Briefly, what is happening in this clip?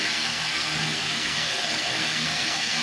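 Steady hiss of a home aquarium's aeration and filter, with a faint low hum that comes and goes.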